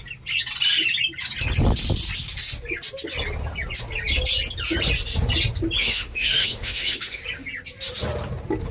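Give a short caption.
Budgerigar colony chattering: many budgies warbling and squawking in quick, overlapping calls.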